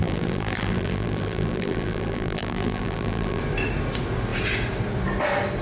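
Restaurant room sound: a steady low hum with scattered light clinks of dishes and serving utensils, the sharpest about five seconds in.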